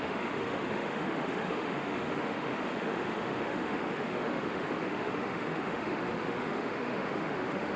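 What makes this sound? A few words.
pool water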